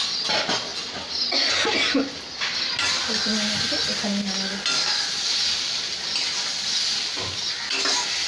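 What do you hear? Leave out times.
Stirring in a karai of frying taro-leaf greens: a utensil clinks and scrapes against the metal pan over a sizzling hiss.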